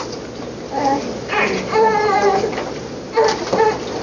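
A young child's faint, high-pitched fussing cries from within the room, a few short ones with the longest about two seconds in.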